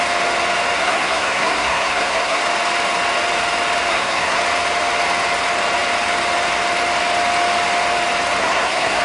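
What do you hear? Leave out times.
Home-movie film projector running: a steady whirring noise with a constant mid-pitched hum.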